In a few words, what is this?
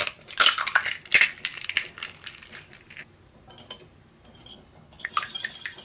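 whisk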